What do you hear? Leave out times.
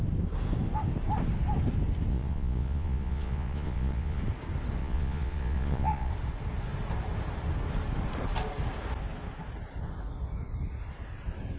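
Wind buffeting the microphone of a camera on a moving road bicycle.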